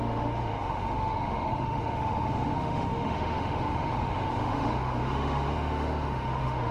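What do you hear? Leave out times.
Enduro motorcycle engine running while riding a dirt trail, its revs rising and falling again and again as the throttle is opened and closed.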